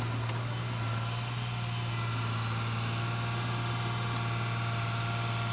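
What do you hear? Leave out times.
Cat D3C LGP crawler dozer's diesel engine running steadily while the dozer pushes brush and a small uprooted tree, a continuous low drone with a faint steady whine above it.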